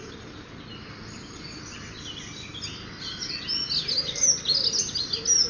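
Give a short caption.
Wild birdsong.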